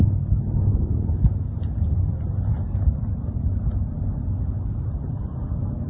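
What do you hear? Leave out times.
Wind buffeting the microphone.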